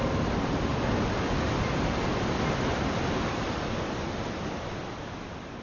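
Steady rush of ocean surf, fading out over the last few seconds.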